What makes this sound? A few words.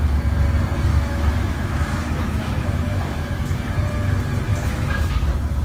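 garage door opener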